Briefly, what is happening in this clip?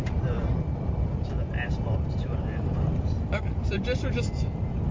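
Road noise heard from inside a pickup truck's cab as it drives on a dirt road: a steady low rumble of tyres and engine, with scattered clicks and rattles over the rough surface.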